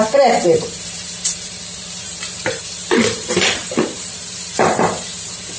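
Chopped beans and vegetables sizzling in an iron kadai over a gas flame, with a handful of short, sharp clinks and scrapes of a utensil against the pan.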